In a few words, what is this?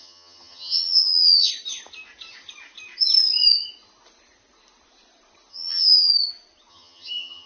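bird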